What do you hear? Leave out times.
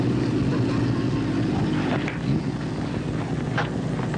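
A motor running with a steady, unchanging drone.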